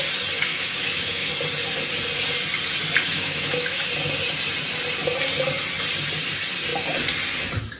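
Bathroom tap running steadily into a sink, a constant rush of water, shut off abruptly about seven and a half seconds in. A single sharp click follows shortly before the end.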